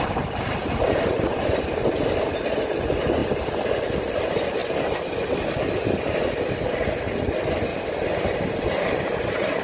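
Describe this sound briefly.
Steady rumbling wind and road noise from a moving bike.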